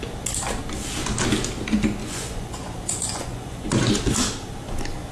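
Typing on a computer keyboard: a run of uneven keystrokes, with a louder cluster about four seconds in.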